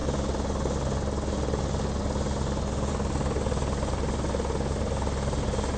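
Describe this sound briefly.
Helicopter running on the ground with its three-blade main rotor turning: a steady, fast low beat from the rotor under a thin, high, steady whine.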